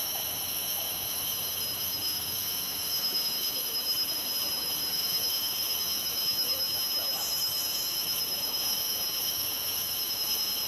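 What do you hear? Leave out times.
Rainforest insect chorus: several insects each holding a steady high buzzing tone at its own pitch.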